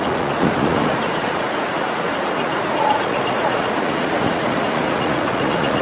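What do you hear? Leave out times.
Steady outdoor city ambience: an even wash of traffic noise.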